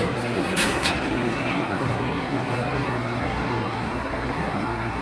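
Steady outdoor traffic noise, with a brief high hiss about half a second in.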